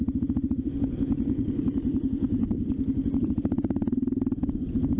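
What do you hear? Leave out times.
Trail motorcycle engine running steadily at low revs on a rough dirt track, close to the microphone, with small throttle changes and knocks and rattles from the bike over the ground.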